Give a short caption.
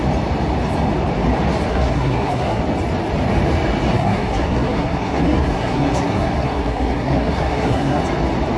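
Train running on the rails: a steady rumble of wheels and running gear that holds through.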